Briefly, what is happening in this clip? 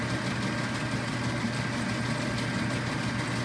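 Polaroid Polarvision player running: a steady, even motor hum with a low drone and a few fainter higher tones, unchanging throughout.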